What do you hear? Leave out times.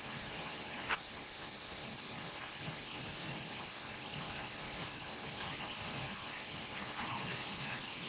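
A steady, high-pitched insect chorus.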